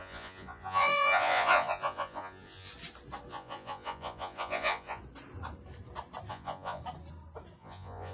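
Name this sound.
rooster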